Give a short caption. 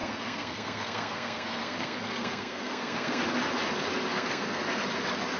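Model trains running on a layout: motor hum and wheels rumbling along the track.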